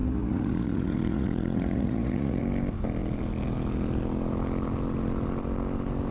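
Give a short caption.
2014 Yamaha MT-07's 689 cc parallel-twin engine pulling hard at highway speed, with heavy wind noise.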